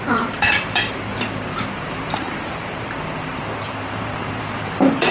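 A metal spoon clinking against a ceramic mug: a couple of taps about half a second and a second in, then a quick run of clinks near the end as a powdered drink is stirred.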